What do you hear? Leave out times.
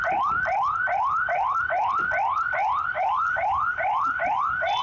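Ambulance siren in rapid yelp mode.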